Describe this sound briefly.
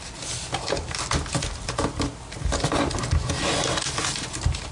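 Origami paper crinkling and crackling in short, scattered rustles as a flap of the multi-layered model is folded down and creased flat by hand.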